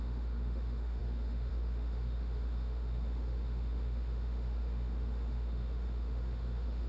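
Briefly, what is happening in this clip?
Outdoor air-conditioning condenser unit running: a steady low hum and rumble with an even, unchanging tone over it.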